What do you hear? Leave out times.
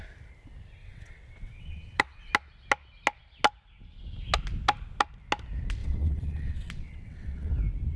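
Wooden baton striking the spine of a belt knife to drive it down through a sweet chestnut section, splitting wood off to a stop cut. Sharp wooden knocks come in several quick runs of three to five blows.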